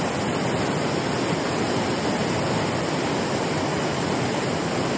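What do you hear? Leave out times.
Water rushing steadily down a low concrete weir spillway.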